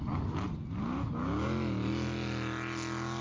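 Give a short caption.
Trophy truck engine running hard under race load, heard from inside the cab, mixed with the clatter and rush of the truck over rough ground.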